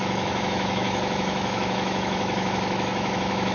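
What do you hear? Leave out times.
Shizuoka AN-S CNC knee mill running a program, its tool tracing circles on a cardboard sheet: a loud, steady machine drone with a steady hum and a high whine.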